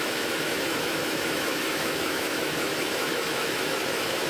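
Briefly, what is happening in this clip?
A few knocks as a Damascus steel hatchet head is handled and clamped in a vise.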